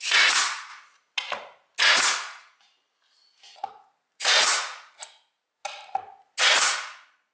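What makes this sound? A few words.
air stapler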